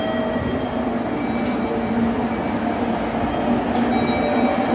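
Electric commuter train standing at the platform with its doors open, giving a steady hum from its running equipment, with a few faint high tones coming and going.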